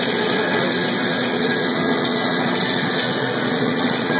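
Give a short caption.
Garden hose running steadily, its water spraying onto a wet mastiff's coat and splashing on a concrete floor.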